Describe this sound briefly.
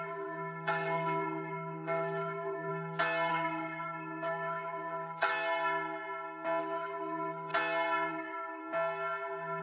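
Bronze church bells cast by the Otto foundry in 1951, swung by an electric ringing system and heard from close up in the belfry.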